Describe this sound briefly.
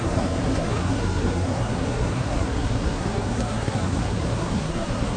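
Steady low hum and hiss of room background noise, at a constant level.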